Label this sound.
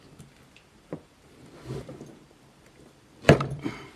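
crimping tool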